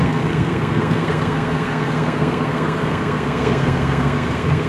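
Farmall 706 pulling tractor's engine running steadily at low speed while the tractor creeps forward ahead of its pull, the engine note holding an even pitch.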